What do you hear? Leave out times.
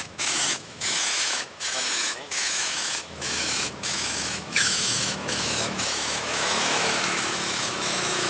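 Aerosol can of paint remover spraying.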